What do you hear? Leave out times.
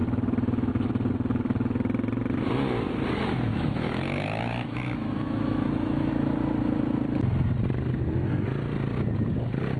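Quad bike (ATV) engines running and revving.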